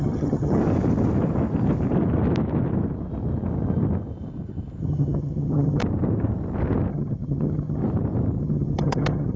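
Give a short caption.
Wind buffeting the microphone, a loud low rumble that swells and fades, broken by a few sharp clicks.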